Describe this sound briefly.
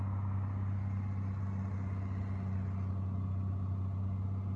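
The Lycoming O-540 six-cylinder engine and propeller of a Piper Dakota running steadily in flight, heard inside the cabin.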